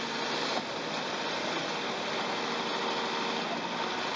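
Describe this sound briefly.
A CAT 352F hydraulic excavator and a CAT D6T bulldozer working in mud, their diesel engines running steadily with a continuous high whine over the engine noise.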